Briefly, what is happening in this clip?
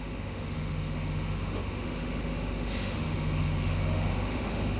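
Hybrid city bus with a Cummins ISB diesel engine and BAE Systems HybriDrive, standing and running.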